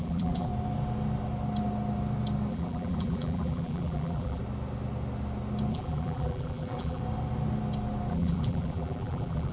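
Computer mouse button clicks, about a dozen spread unevenly, several in quick pairs, over a steady low electrical hum.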